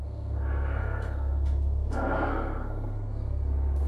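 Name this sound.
breathing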